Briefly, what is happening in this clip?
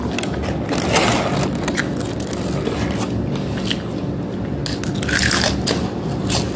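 Close-miked eating of chicken wings: biting, chewing and wet mouth clicks and smacks, mostly quiet.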